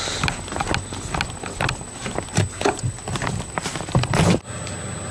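Footsteps on a hard floor at a walking pace, about two steps a second. They stop abruptly near the end, leaving a quieter steady background.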